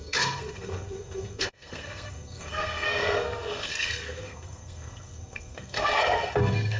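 Metal ladle stirring rice batter in a steel wok on the stove, scraping against the pan in repeated strokes as the batter cooks and thickens. A clack comes about a third of a second in, and the sound breaks off abruptly once, before two seconds.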